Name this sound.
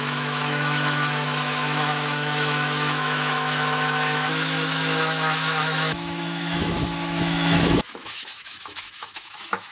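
bench polisher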